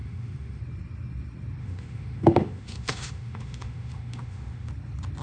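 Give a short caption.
Crinkling of a clear plastic binder envelope and rustling of paper banknotes as bills are handled and slid into it, in a few bouts.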